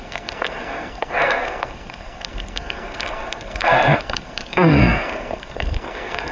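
A person breathing hard while walking down through deep snow, with breaths every couple of seconds and a loud voiced exhale about five seconds in that slides down in pitch, plus faint scattered ticks.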